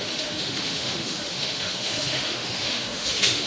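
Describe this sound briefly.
Steady rain falling and splashing, a continuous hiss of pouring water.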